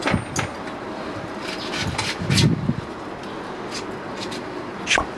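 Kitchen knife cutting through a peeled onion on a plastic cutting board: a few soft crunches and clicks, then one sharp tap of the blade on the board near the end.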